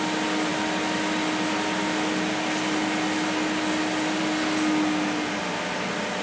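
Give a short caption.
Steady hiss and hum from TIG welding equipment working stainless steel.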